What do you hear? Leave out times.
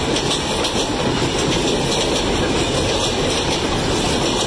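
Bangladesh Railway diesel-hauled passenger train approaching a level crossing.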